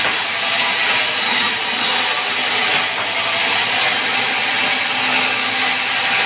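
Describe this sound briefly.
Sawmill band saw cutting through logs: a steady, loud, bright rushing noise of the blade running through the wood.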